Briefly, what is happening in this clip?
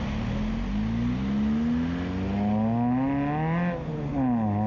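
Suzuki Ignis Sport's 1.5-litre four-cylinder through a 2.5-inch stainless steel cat-back exhaust, heard from the rear of the car under way: revs climb and fall through several gear changes.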